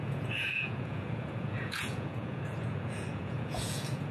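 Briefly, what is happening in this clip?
A man breathing out heavily a few times.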